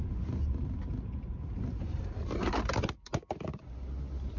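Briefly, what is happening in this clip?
Off-road SUV engine running with a low rumble as it reverses out of deep snow.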